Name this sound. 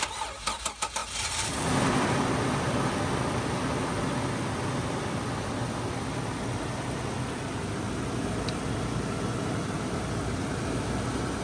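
car engine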